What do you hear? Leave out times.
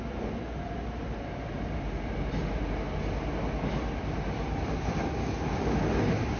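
A Yokohama Municipal Subway 3000S-series train pulling away and accelerating, heard from inside the car.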